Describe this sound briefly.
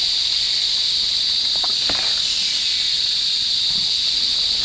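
Rainforest insects droning steadily: one loud high-pitched band with a fainter, higher one above it. Scattered faint clicks sound underneath.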